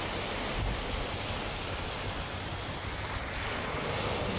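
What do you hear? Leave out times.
Low surf breaking and washing in over a flat sandy beach.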